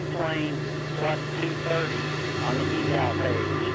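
Indistinct, unintelligible voices over a steady low hum and faint hiss.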